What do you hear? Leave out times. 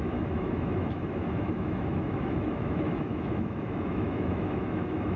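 Steady cabin noise of a Boeing 747 taxiing, heard from inside the passenger cabin. Its four engines run at low taxi power over the rumble of the rolling undercarriage, at an even level throughout with no spool-up.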